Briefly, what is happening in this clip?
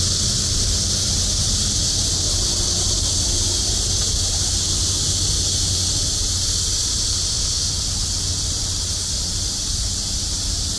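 Steady, high-pitched drone of cicadas in the trees, over a low wind rumble on the microphone.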